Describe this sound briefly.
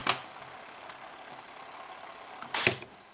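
Bottle corking machine working.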